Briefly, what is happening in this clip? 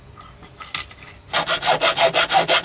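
Flat hand file being stroked back and forth across the edge of a 95% silver tube, in three bursts of quick strokes with short pauses between.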